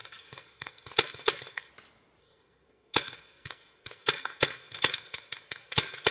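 Paintball markers firing in two quick volleys of irregular sharp pops, the first from the start to about two seconds in, the second after a pause of about a second.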